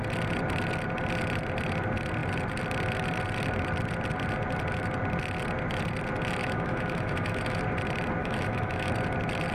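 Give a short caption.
Class 750 diesel-electric locomotive running under way, heard from its cab: a steady engine drone with a few constant tones over the rumble of the running gear and track.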